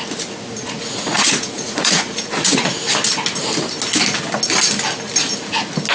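Small dog whimpering and yipping in excited play, a quick string of about a dozen short sounds starting about a second in.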